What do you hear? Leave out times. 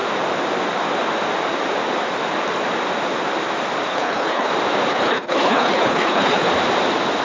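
Ocean surf breaking on the shore.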